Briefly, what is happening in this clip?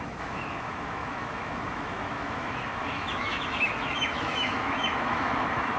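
Road traffic noise building steadily louder as a vehicle approaches.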